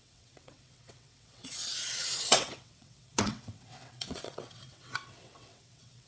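A glass cutter's wheel scoring a sheet of glass along a strip-cutting rail: a steady high hiss for about a second, ending in a sharp click. Then a few knocks and light clinks as the glass is handled.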